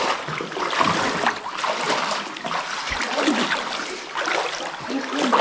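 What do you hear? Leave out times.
Feet wading and splashing through shallow water over a rocky pool floor.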